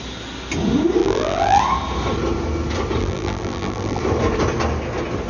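SUPU SPC600 single-shaft shredder starting up: about half a second in, its motor comes on with a whine that rises in pitch for about a second, then settles into a steady running hum.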